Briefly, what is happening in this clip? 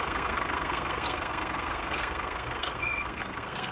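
Tractor engine running steadily with a knocking diesel chug.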